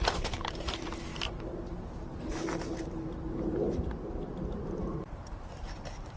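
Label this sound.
dove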